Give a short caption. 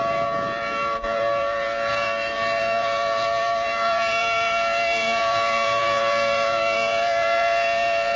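Federal Signal 500AT outdoor warning siren holding a steady tone at full speed, its loudness slowly swelling and fading: the steady tornado warning signal. Heard through an old cassette recording, with tape hiss and dull highs.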